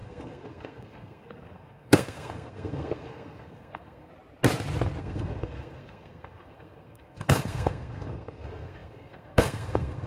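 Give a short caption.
Daytime fireworks display.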